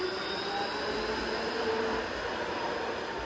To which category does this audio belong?
Sound effects > Vehicles